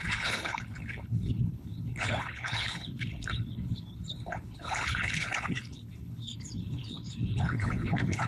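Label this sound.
water sloshing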